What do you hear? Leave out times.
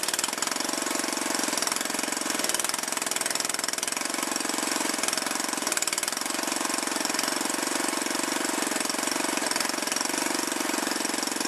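Mini digger's engine running steadily while the digger scrapes and levels soil, its note dipping briefly several times as the arm and bucket work.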